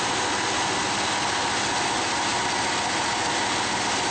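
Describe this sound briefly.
Car air-conditioning bench running steadily, compressor and condenser fan giving a constant hum with a whine over it, while the compressor draws the refrigerant from the sight glass back in through the open low-pressure valve.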